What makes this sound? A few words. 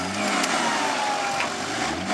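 diesel engine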